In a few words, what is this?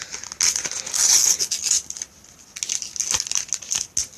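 sticker packet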